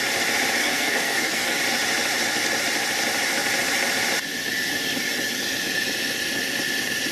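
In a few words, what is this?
steam locomotive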